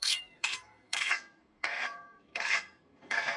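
Long shawarma knife being honed against a steel, steel scraping on steel with a ringing edge, about eight quick strokes at an uneven pace, some short and some drawn out.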